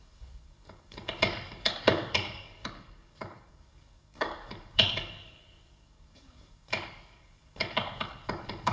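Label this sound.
knocking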